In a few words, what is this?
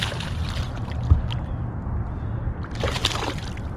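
fish splashing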